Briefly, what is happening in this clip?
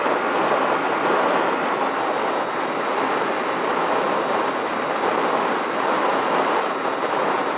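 Steady rush of air over the onboard camera of a model aircraft in flight, with a faint steady whine running underneath.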